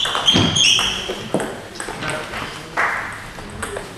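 Table tennis rally ending: sharp clicks of the ball off bats and table, with high squeaks of shoes on the sports-hall floor in the first second.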